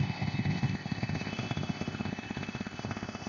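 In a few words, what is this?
auto-rickshaw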